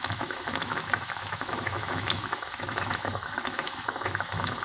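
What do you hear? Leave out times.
Thick curry sauce with tuna roe bubbling at a steady simmer in a pan, a continuous crackle of small pops, with a few louder sharp clicks here and there.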